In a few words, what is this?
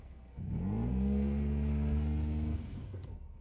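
car engine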